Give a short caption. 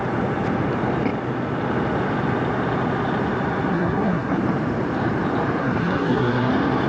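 Western Star semi truck hauling a grain hopper trailer approaches and passes close by.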